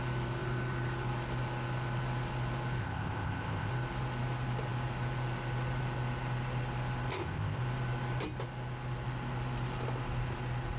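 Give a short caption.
Steady hum of a running motor, with a few separate small clicks and taps from hands and a screwdriver working at a breaker panel.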